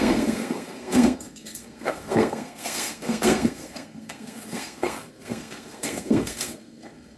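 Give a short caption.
A stick vacuum's box and packaging being opened and handled: rustling and scraping, with several sharp knocks and clatters of parts.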